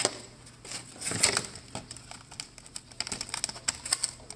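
Clear plastic clamshell packaging being handled, crinkling with scattered clicks and rustles; the loudest handling comes about one and a half seconds in.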